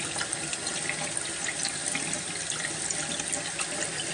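Kitchen faucet running steadily into a stainless steel sink as a glass is filled from it.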